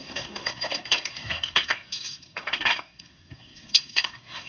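Metal spoons clinking and scraping against a metal cooking pot and china plates as food is served. The clinks come thick and fast for about three seconds, then are sparser, with one sharp clink about four seconds in.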